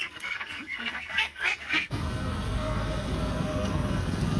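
A flock of domestic ducks quacking, many short overlapping calls. About two seconds in, the quacking cuts off abruptly and a steady outdoor rumble takes over.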